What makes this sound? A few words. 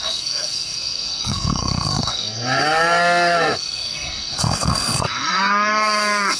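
cow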